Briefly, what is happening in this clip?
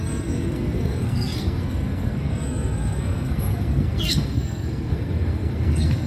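Steady low rumble of city road traffic.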